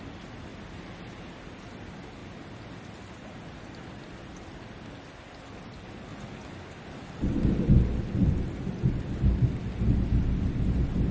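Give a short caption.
Thunderstorm: steady rain throughout, with two long rolls of thunder.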